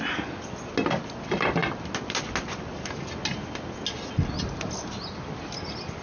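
A pot lid being set on a cooking pot: a few sharp clinks and knocks about a half to two and a half seconds in, then lighter ticks, with faint bird chirps.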